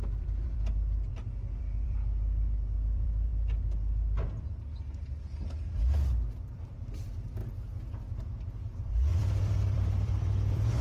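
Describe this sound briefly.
1970 Ford pickup truck's engine idling, heard from inside the cab, and revved with the gas pedal. There is a quick blip.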